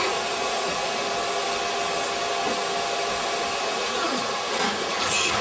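Haas DT1 CNC machine engraving lettering into a banana oil pan, cutting dry with no coolant: a steady high spindle whine over a loud hiss. Near the end the pitch sweeps down and back up, then the sound cuts off abruptly.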